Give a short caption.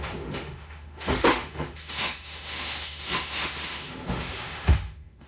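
A freezer door opened and shut while packets of frozen food are put away.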